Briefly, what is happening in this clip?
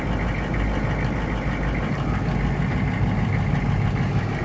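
1998 Hummer H1's 6.5 L turbo-diesel V8 idling cold, just after starting, with slight rises and dips in loudness; the owner is recording it for an idle-surging complaint.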